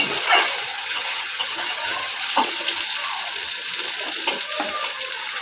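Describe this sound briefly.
Sliced onions sizzling in hot oil in a steel kadai while a metal spatula stirs them, scraping and clinking against the pan in short strokes.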